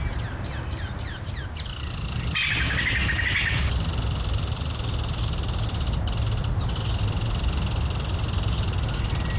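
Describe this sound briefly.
Outdoor nature ambience with birds chirping over a steady background that has a low rumble and a high steady hiss.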